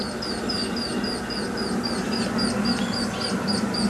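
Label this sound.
animal call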